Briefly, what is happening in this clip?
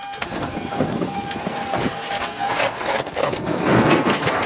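Subway train running through a blizzard with its current collectors arcing on the snow- and ice-covered third rail.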